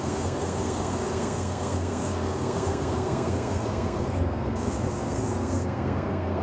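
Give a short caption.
Gravity-feed automotive spray gun hissing steadily as it lays down a medium wet coat of metallic white base coat.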